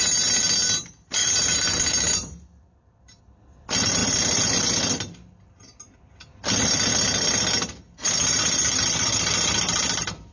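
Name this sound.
impact wrench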